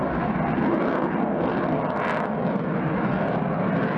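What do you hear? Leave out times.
Jet noise from an F/A-18 Hornet's twin General Electric F404 engines as it flies a display: a loud, steady rush.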